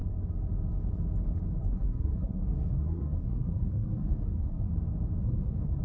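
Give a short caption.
Steady low road rumble of a car driving, mostly tyre and engine noise.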